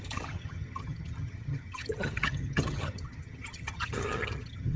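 Shallow water sloshing and trickling as an arm gropes underwater in a rock-pool crevice, feeling for fish by hand, with scattered small splashes and clicks.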